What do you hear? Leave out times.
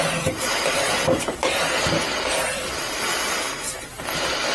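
Perforated vinyl decal sheet being handled and rubbed: irregular rubbing and scraping strokes with scattered sharp clicks and a few short, high squeaks.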